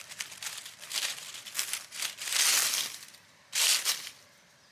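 Close rustling and crackling of dry forest litter and moss being disturbed, with two louder bursts of crunching about two and a half and nearly four seconds in.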